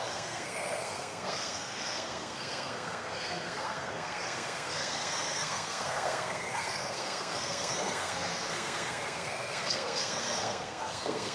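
Several electric RC off-road buggies racing together: overlapping high motor whines that keep rising and falling as they speed up and slow down, over a steady hiss.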